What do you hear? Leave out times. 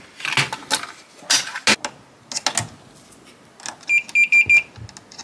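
Light clicks and knocks of plastic and metal parts being handled.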